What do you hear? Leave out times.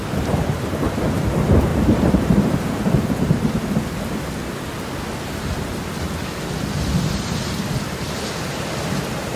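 Steady rain with several low rolls of thunder.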